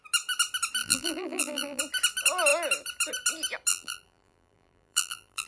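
Squeaky plush dog toy squeezed over and over, giving quick runs of sharp squeaks that pause about four seconds in and return briefly near the end. Under the squeaks in the middle comes a wavering, whine-like voice.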